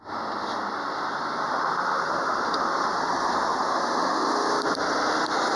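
Steady road and engine noise of a car driving, heard inside the cabin: an even rumble and hiss. The sound cuts out completely for a moment just after the start, then resumes.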